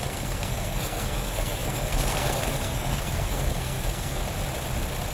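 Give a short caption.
Car cabin noise while driving through a heavy rainstorm.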